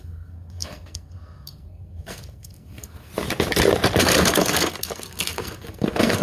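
Hands rummaging through a box of small hard odds and ends: a few light clicks at first, then, a little past halfway, a loud run of clattering and clinking as items are shifted and pulled out.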